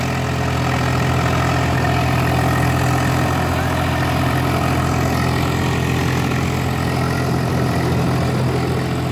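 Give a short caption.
Swaraj 735 tractor's three-cylinder diesel engine running steadily while hauling a trolley loaded with soil over soft ground.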